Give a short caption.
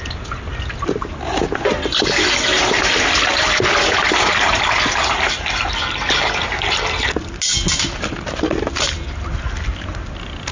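Water dripping and splashing as wet murrel (snakehead) fish pieces are handled over a metal plate, in scattered small drips and taps.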